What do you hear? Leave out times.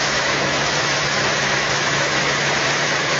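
North American T-28C Trojan in flight, its Wright R-1820 nine-cylinder radial engine and propeller running steadily, heard inside the cockpit along with the rush of air over the canopy.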